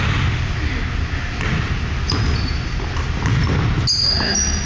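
Basketball bouncing on a hardwood gym floor as it is dribbled, several separate thuds, with a few short high sneaker squeaks on the floor over a steady low rumble.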